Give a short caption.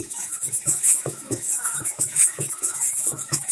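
Twelve SG90 metal-gear micro servos of a small four-legged walking robot whirring in short bursts as it steps, with its feet lightly tapping and scuffing on a wooden floor.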